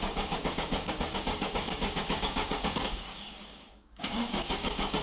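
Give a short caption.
Volkswagen engine cranking on its starter motor with an even, rapid chug but not catching, because the coil HT lead is not connected.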